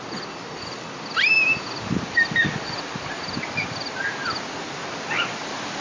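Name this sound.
cricket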